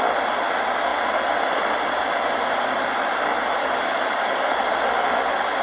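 Tecsun PL-990x shortwave receiver's speaker giving steady static hiss while being tuned up through the empty stretch of the 11-meter CB band.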